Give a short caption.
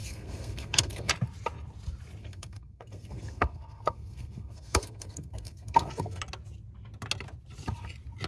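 Metal pry bar clinking and knocking against a stuck engine fuel rail as the rail is pried and rocked loose from its injectors: an irregular run of sharp metallic clicks and knocks.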